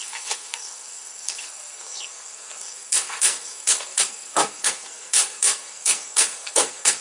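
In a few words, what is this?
tapping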